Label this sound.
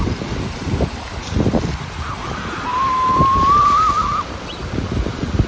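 wind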